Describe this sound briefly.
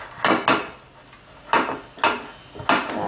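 A silicone pastry brush with a metal handle knocking and scraping against a metal muffin tin and a paper margarine wrapper while the cups are greased: a string of irregular clicks and scrapes, about a dozen in all.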